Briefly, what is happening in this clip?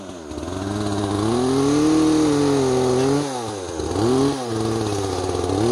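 Two-stroke chainsaw cutting up a downed treetop, revving up and dropping back again and again.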